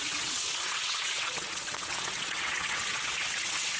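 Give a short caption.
Whole red pomfret fish deep-frying in a wide pan of gingelly (sesame) oil: a steady, loud hiss with many scattered crackling pops.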